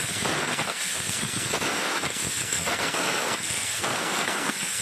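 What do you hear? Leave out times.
Electric arc welding on steel plate: a steady, loud crackling sizzle from the arc as a vertical weld is laid.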